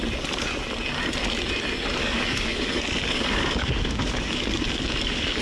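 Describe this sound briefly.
Wind buffeting the microphone of a mountain bike ridden fast down a dirt trail, over a steady rush of tyre noise, with a few sharp knocks and rattles from the bike over bumps.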